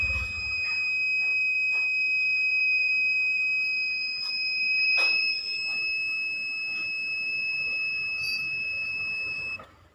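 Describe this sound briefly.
Buzzer continuity tester giving one steady high-pitched beep as its probes touch the legs of an IRFZ44N N-channel MOSFET: the MOSFET is conducting, the sign of a good part.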